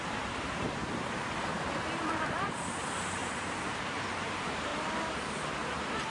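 Steady rush of road traffic as cars stream past on a busy city avenue, with faint voices of passers-by underneath.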